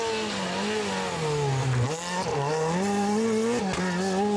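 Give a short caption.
Renault Clio rally car's engine at full stage pace.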